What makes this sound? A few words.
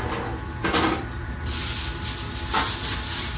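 cookware handling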